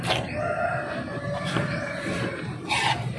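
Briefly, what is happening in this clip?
A rooster crowing faintly.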